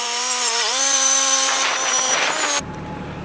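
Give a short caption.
Compact farm tractor's engine running steadily and loudly.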